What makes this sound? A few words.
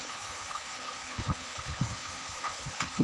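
room noise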